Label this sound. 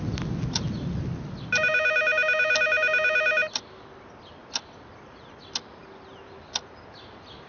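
telephone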